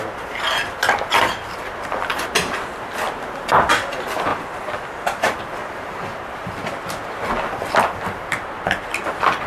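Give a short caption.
Hand trowels scraping and scooping loose soil and clinking against stones and buckets: irregular short scrapes and knocks.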